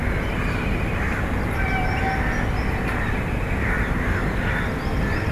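Crows cawing again and again over a steady low rumble of background noise.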